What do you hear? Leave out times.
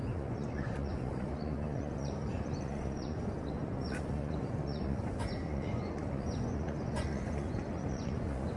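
City outdoor ambience.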